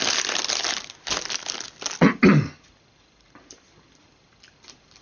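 Plastic snack bag crinkling and rustling as it is handled and folded closed, for about the first two seconds. Then two short coughs, followed by quiet with a few faint clicks.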